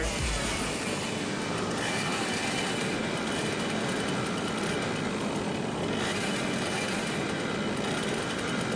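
Many two-stroke moped engines running together, a dense steady buzz with faint high whining tones.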